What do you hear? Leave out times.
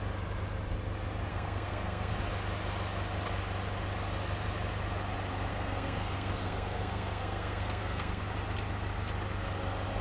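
Cat 568 shovel logger's diesel engine running steadily as the machine works, with the sound swelling and easing now and then over a constant low drone.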